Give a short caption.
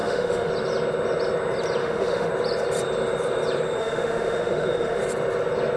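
Steady whine of an RC Liebherr A918 excavator's hydraulic pump, with birds chirping throughout.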